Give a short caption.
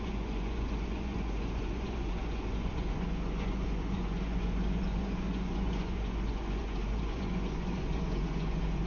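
A heavy vehicle's engine idling steadily: an even low hum that doesn't rev up or down.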